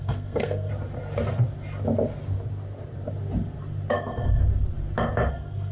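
Light knocks and clinks of a measuring cup against a ceramic mixing bowl as waffle batter is scooped, the loudest about four and five seconds in, over a low steady hum.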